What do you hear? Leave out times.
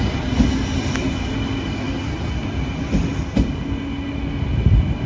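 A train moving along the track: a steady low rumble with a low hum and several irregular sharp knocks from the wheels and rails.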